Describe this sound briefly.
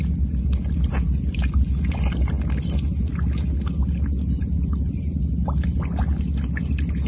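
Many catfish thrashing in a shallow muddy puddle, a continuous irregular patter of small wet splashes and slaps of water and mud, over a steady low rumble.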